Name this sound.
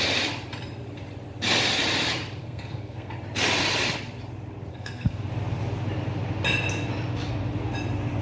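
impact wrench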